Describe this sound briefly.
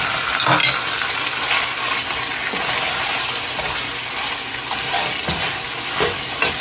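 Cream being stirred into chicken in a still-hot pan: repeated clicks and scrapes of the spoon against the pan over a steady sizzle.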